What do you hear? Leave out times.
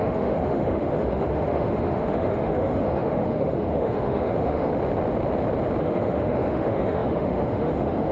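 Steady rushing wind and road noise over a vehicle-mounted camera's microphone while riding along a paved road, with no clear engine note.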